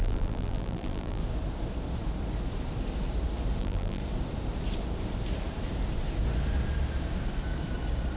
Berlin Bürknerstr., backyard window - unidentified hum and noise
a strange unidentified noise and deep hum heard on an early monday morning. it may be caused by works at the nearby Landwehrkanal, where sort of renovation is going on.
(Sony PCM D50, DIY Primo EM172)